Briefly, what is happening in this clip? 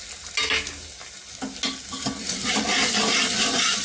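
A steel spoon scrapes and clinks against the bottom of an aluminium pressure cooker as onions with grated ginger and garlic sizzle in hot oil.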